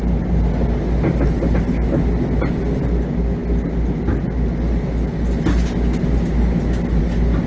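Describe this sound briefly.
Inside a Bombardier M7 electric commuter railcar: a steady low rumble from the running train.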